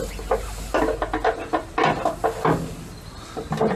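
Metal-on-metal knocks and clunks as a replacement water pump is worked into place on a tractor engine: a string of short, sharp knocks, the loudest about two seconds in.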